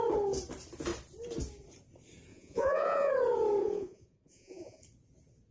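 A baby vocalizing: two long, drawn-out squealing calls, each rising and then falling in pitch over about a second and a half, the second starting about two and a half seconds in.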